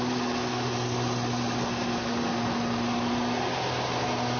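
Electric water pump in a camper's plumbing running steadily with a low hum while the toilet is flushed.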